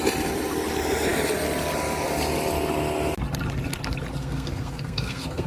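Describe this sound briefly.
Kayak's electric motor running with a steady hum, with water lapping and trickling against the hull.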